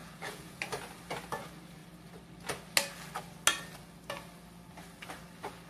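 Wooden spoon stirring and scraping ground pork and onions as they fry in a stainless steel pan, with irregular knocks of the spoon against the pan, two louder ones about two and a half seconds in. A low steady hum runs underneath.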